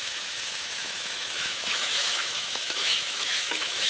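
Thick tomato-onion masala sizzling in an oiled kadai as spice powder is sprinkled on and stirred in with a perforated metal spatula. A steady frying hiss, with a few light scrapes of the spatula in the second half.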